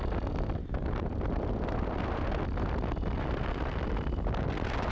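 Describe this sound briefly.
Wind buffeting the microphone on a moving motorcycle, with the engine running underneath.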